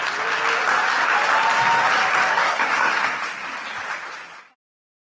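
Audience applauding at the end of a talk, a dense even clapping that thins a little toward the end and cuts off abruptly about four and a half seconds in.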